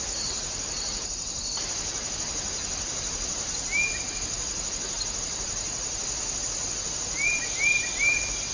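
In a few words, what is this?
bird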